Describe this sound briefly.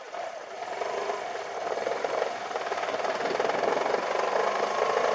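Motorcycle engine running as the bike is ridden, its pitch rising and falling with the throttle.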